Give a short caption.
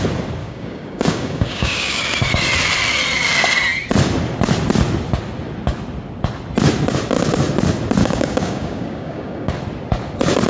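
Fireworks display.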